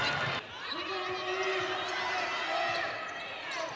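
Basketball game sound from the arena floor: a basketball bouncing on the hardwood court over a low murmur of crowd voices. The sound drops off sharply about half a second in, and a held voice-like tone carries through the middle.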